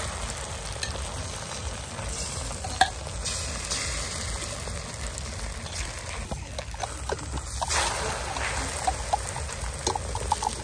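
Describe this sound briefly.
Beaten egg frying in oil in an aluminium kadai.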